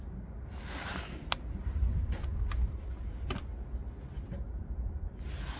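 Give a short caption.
Fingers prying a rubber grommet out of a Volkswagen Polo's door edge: scraping and rustling.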